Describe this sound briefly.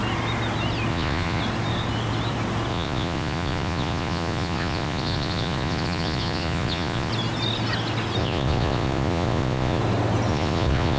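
Small songbirds chirping and singing in short phrases and quick trills, heard faintly over a steady low hum.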